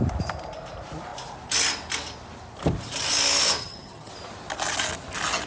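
Steel brick trowel scraping through wet mortar while a buttered brick is laid on a wall, with one sharp knock about two and a half seconds in and further rasping scrapes as excess mortar is cut off the joint.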